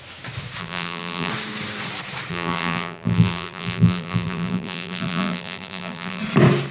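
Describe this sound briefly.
A cloth rubbed back and forth over a spalted beech board, wiping on finish, in stretches of steady scrubbing.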